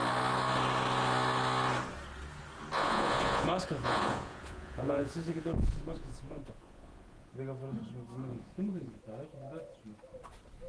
Επαρ.Οδ. Φιλώτας - Άρνισσα, Αντίγονος 530 70, Ελλάδα - House renovation and local sailor
Record by: Alexandros Hadjitimotheou
Περιφέρεια Δυτικής Μακεδονίας, Αποκεντρωμένη Διοίκηση Ηπείρου - Δυτικής Μακεδονίας, Ελλάς